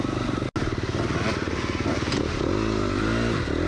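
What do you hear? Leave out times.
KTM 250 XCF single-cylinder four-stroke dirt bike engine heard from on the bike, running hard with its pitch rising and falling over and over as the throttle is worked on a trail ride.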